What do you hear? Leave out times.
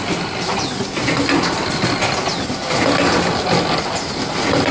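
Fully automatic disposable flat ear-loop face mask production line running on test, its machinery giving a steady mechanical clatter with irregular sharp clicks.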